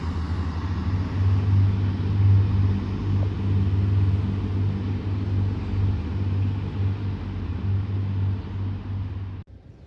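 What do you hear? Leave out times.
Renfe Class 592 diesel multiple unit pulling away, its underfloor diesel engines giving a low pulsing drone with rail noise that slowly fades as the train recedes.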